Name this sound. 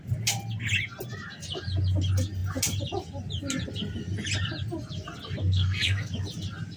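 chicken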